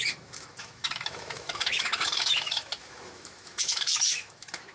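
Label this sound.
budgerigar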